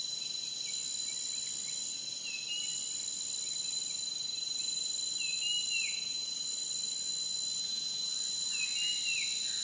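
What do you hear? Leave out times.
Steady insect chorus of several high, unbroken trills.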